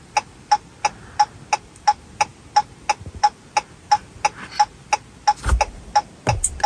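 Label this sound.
hazard flasher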